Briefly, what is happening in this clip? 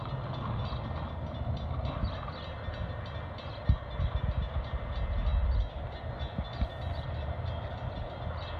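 A distant train approaching on the line, a steady low rumble growing louder.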